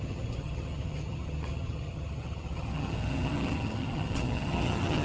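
Yamaha NMAX scooter's single-cylinder four-stroke engine idling with an even, fast beat, running smoothly after its valve clearances were set: the tek-tek ticking is gone. About two and a half seconds in it gets louder and fuller.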